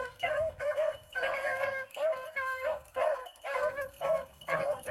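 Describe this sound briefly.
Beagles baying on a rabbit's trail, a quick, steady string of short bawling barks that sometimes overlap. The hounds are giving voice as they run the scent.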